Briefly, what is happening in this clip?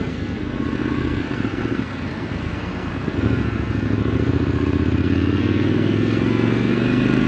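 Triumph Scrambler 1200 XC's parallel-twin engine running under way.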